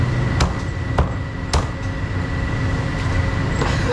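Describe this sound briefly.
Cleaver chopping meat on a chopping block: sharp, irregular knocks, sometimes in quick clusters, over a steady low rumble.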